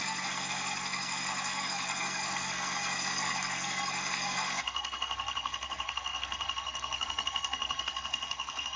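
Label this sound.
torch; milling machine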